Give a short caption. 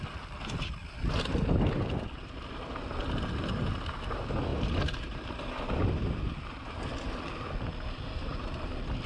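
Polygon Siskiu D5 mountain bike riding down a dirt trail: tyres rumbling over the ground with irregular rattles and knocks from the bike, and wind on the camera's microphone.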